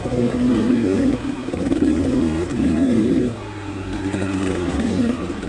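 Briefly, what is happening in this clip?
KTM dirt bike engine revving under load on a rocky climb, the revs repeatedly dropping and picking up again as the throttle is eased and opened.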